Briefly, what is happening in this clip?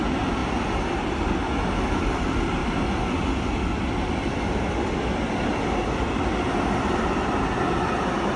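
Freight train wagons carrying containers and tank containers rolling past close by, with a steady rumble of wheels on the rails.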